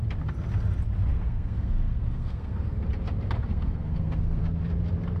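Car engine and road noise heard from inside the cabin while driving, a steady low drone with a few faint ticks.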